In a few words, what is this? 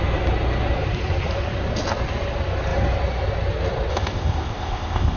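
car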